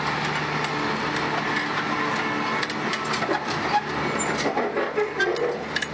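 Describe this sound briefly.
Kleemann Mobirex EVO 110 tracked impact crusher running and creeping on its crawler tracks. It gives a steady, loud engine drone.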